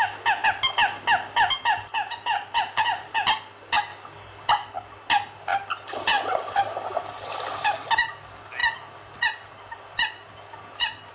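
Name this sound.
coot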